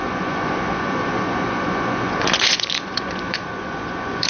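Resealable plastic bait bag crinkling in the hands as it is turned over, in two short rustles about halfway through and near the end, with a sharp click between them. A steady hum runs underneath.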